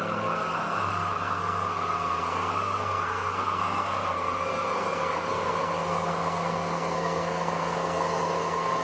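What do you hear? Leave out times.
Pickup truck engines at full throttle under heavy load in a tug-of-war, with tyres spinning. The engine note rises and falls through the first part.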